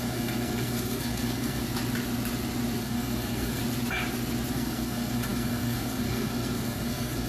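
Festival dumplings frying in a pan of oil, a faint steady sizzle with small crackles, over a steady low hum from a kitchen appliance. One short knock about three and a half seconds in.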